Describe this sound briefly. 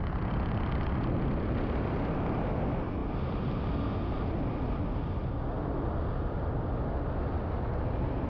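Loud, steady low rumble with no speech.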